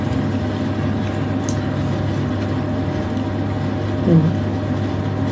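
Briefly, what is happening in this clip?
A steady low electrical hum.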